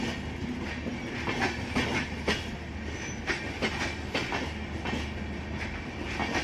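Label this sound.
passing train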